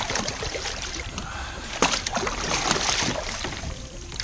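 Water splashing and sloshing as a plastic bucket is dipped over the side of a kayak and filled from the river, with a few short knocks and splashes.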